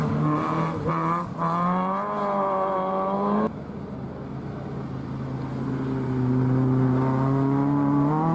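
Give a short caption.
Rally car engines under hard throttle as the cars come past.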